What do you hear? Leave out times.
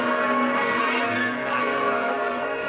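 Several church bells pealing together from the belfry, overlapping tones ringing continuously.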